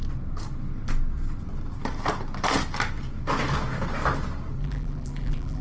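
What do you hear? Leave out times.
Trading-card packaging being handled: on and off crinkling, rustling and tearing of pack wrappers and card boxes, with a few sharp clicks.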